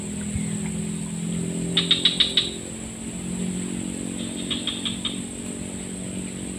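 Tropical creekside ambience: a steady high-pitched insect drone. Two short runs of rapid chirps stand out, about one and a half seconds in and about four and a half seconds in, over a low steady drone.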